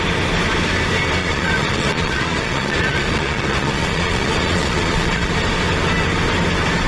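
Diesel engine of a heavy earthmoving machine running steadily as it works a muddy dirt road, a continuous low hum with no pauses or sharp knocks.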